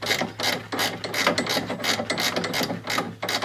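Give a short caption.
Ratchet wrench clicking as the nut of a new anti-roll bar drop link is wound on and tightened.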